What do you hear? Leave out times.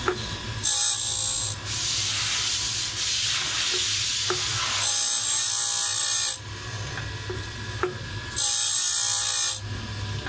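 CNC band saw blade grinder: a steady machine hum.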